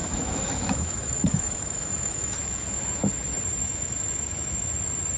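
Two dull knocks of a cardboard box being handled, about two seconds apart, over a steady high-pitched insect drone.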